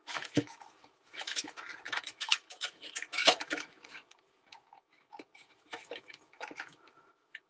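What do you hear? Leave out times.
Irregular small clicks and taps of a bent wire tool and fingers working against a dishwasher's plastic sump and stainless-steel tub.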